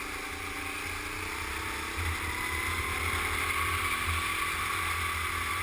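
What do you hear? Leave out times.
Rental go-kart engine heard onboard at racing speed.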